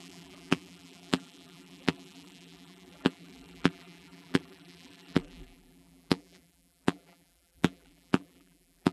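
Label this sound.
fireworks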